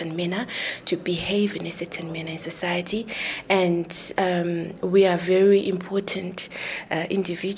floor Pioneer House, Bulawayo, Zimbabwe - inside Radio Dialogue Studios
Rosie Ndebele, the station's youths coordinator talks about her work with young people, and the important role women play in society…